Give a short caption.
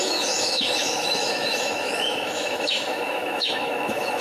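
Wild birds calling outdoors: short sharp chirps scattered through.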